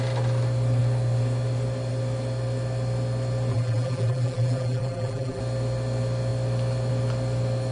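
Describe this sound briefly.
Steady low electrical hum of a running chest freezer, with a few faint clicks of handling.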